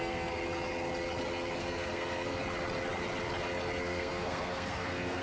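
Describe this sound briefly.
Honda CBR motorcycle engine running at high revs in sixth gear on a top-speed run, a steady engine drone with a steady rushing noise over it.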